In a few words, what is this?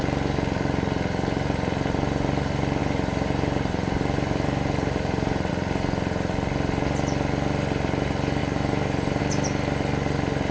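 engine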